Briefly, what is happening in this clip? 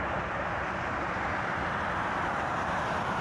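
Airbus A320 jet engines during the landing rollout, heard from a distance as a steady rushing noise with no distinct tones.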